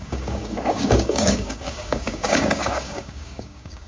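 Cardboard boxes and packing being handled and opened: rustling, with a few short knocks.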